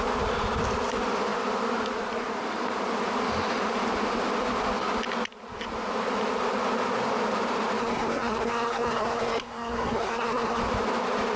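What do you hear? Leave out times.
A huge honeybee swarm in flight, a dense steady hum of thousands of bees as the swarm moves into bait hives.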